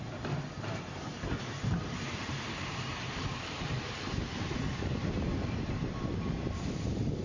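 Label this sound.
electric tram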